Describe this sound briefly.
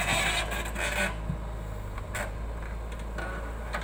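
JCB 3DX backhoe loader's diesel engine running steadily while it digs and loads, with intermittent knocks and clatter from the bucket and the soil.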